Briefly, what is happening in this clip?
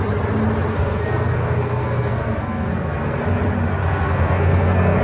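Caterpillar 988B wheel loader's diesel engine running steadily as the loader drives carrying a marble block on its forks.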